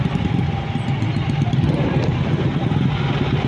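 Motorcycle engine running at low revs in slow stop-and-go traffic, a steady low drone, with surrounding traffic noise.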